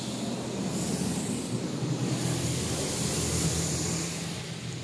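Automatic car wash heard from inside the car: water spraying against the windows and body over a steady low hum of the wash machinery, growing louder toward the middle and easing near the end.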